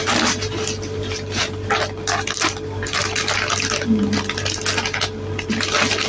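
Thin plastic shopping bag rustling and crinkling as it is handled and opened, in irregular crackles, loudest near the end.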